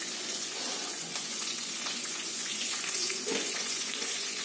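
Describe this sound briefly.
Sliced onion, dried red chillies and cashew nuts sizzling steadily in hot oil in a nonstick kadai, with a few faint clicks along the way.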